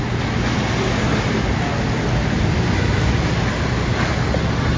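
Traffic on a rain-wet city street: a box truck drives past close by, its engine humming low and its tyres running on the wet road, rising a little as it passes.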